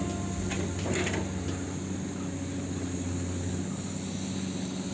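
Hydraulic excavator's diesel engine running steadily, with a sharp knock at the start and another about a second in.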